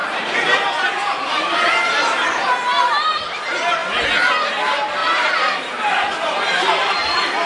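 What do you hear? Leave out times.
Crowd of fight spectators calling out and shouting encouragement, many voices overlapping at once with no single voice standing out.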